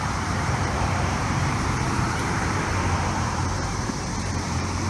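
Steady outdoor background noise: an even hiss with a low hum that grows louder near the end.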